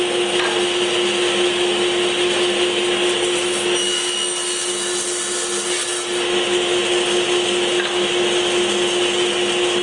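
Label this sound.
table saw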